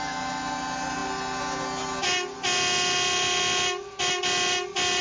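Truck air horns sounding. A steady chord of several tones is followed, about two seconds in, by louder blasts: a short one, a long one of about a second, then four quick toots near the end.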